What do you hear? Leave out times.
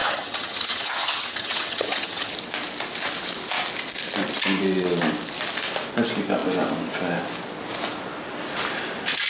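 Plastic film wrapping crinkling and tearing as it is pulled off a small package by hand.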